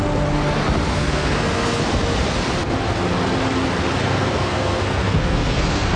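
Hurricane storm noise: wind and driving rain and water, a loud, dense and steady rushing, with a brief break about three seconds in where the scene changes.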